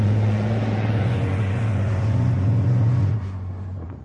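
Tracked main battle tank driving past through mud: a loud, steady low engine drone over the noise of its tracks and running gear. About three seconds in, the drone drops away and the sound fades as the tank moves off.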